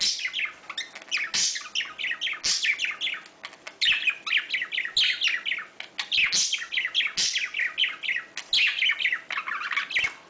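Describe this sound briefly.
Budgerigars chattering in rapid runs of high chirps and warbles, one after another, while the male mounts the female to mate.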